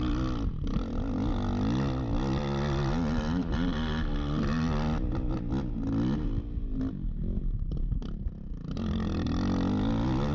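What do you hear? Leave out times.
Off-road dirt bike engine revving up and down over and over as the rider accelerates, backs off and shifts, with scattered sharp knocks and clatter.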